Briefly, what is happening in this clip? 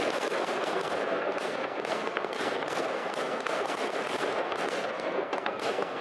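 Fireworks display: a continuous, dense barrage of rapid, overlapping bangs and crackle from bursting aerial fireworks.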